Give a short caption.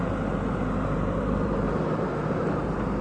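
JCB backhoe loader's diesel engine running steadily as the machine works.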